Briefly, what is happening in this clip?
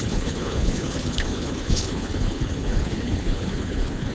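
Wind buffeting the microphone over the steady rush of fast river rapids, a constant low rumble.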